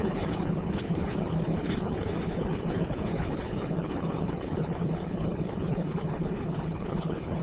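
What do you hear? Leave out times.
A boat engine runs steadily as a constant drone, with a few short knocks on the boat as the arrowed alligator gar is handled.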